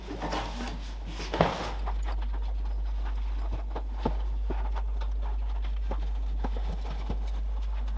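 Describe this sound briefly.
Scattered light knocks and clicks over a steady low hum.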